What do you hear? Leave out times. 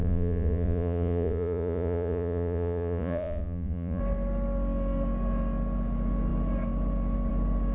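Kubota B2650 tractor's three-cylinder diesel engine running steadily as the tractor drives along pulling a boat.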